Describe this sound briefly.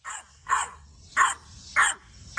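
French bulldog puppy barking.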